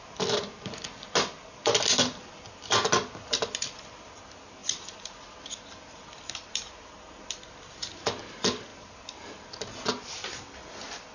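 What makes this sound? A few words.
Lego bricks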